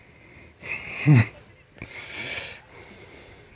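A person's breathing: a sharp, wheezy breath ending in a short voiced sound that falls in pitch, then a softer breathy exhale about a second later.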